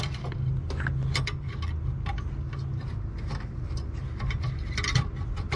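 Irregular small clicks and taps as a D1S xenon bulb is pushed and worked into its seat in a BMW F30 headlight housing, metal retaining bracket and plastic knocking together, over a steady low hum.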